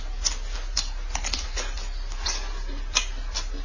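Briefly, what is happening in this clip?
Eating sounds: irregular crisp clicks of biting and chewing on crispy fried food.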